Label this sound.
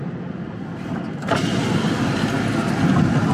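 van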